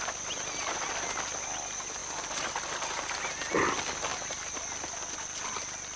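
Field sound of a large flock of cormorants massing on a lake: a steady wash of noise with scattered bird calls, and one louder short burst about three and a half seconds in.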